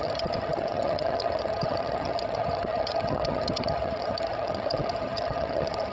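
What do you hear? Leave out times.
Underwater ambience on a coral reef: a steady hum with irregular crackling clicks scattered throughout.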